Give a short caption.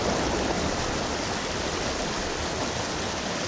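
Steady rushing of a fast-flowing river running over rocks.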